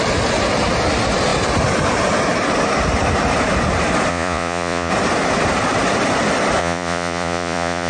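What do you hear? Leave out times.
Creek water rushing over a small rock waterfall and shallow riffles: a steady, even rush.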